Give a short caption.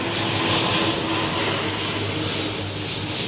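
Jet airliner passing low overhead.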